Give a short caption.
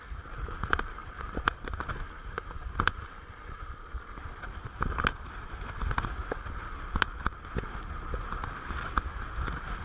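Salsa Bucksaw fatbike rolling fast down a bumpy dirt singletrack, with wind rumbling on the camera microphone. The bike rattles and knocks sharply again and again as it bounces over the rough trail.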